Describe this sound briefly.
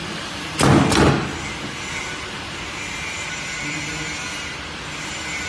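Ultrasonic face-mask ear-loop welding machine firing its horn: two pairs of short, loud welding bursts.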